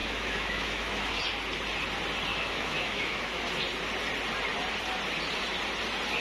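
Heavy rain pouring down steadily onto paving.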